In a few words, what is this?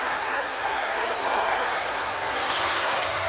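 traffic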